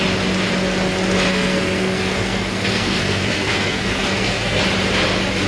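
Wood-pellet production line running: a steady, loud machinery noise with a constant low hum under a hiss, from the line's motors, fans and biomass furnace working together.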